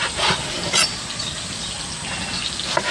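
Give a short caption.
Irregular sharp clicks and taps of utensils working on food, over a steady faint hiss.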